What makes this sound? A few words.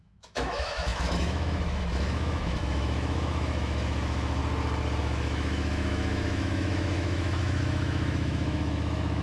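mower engine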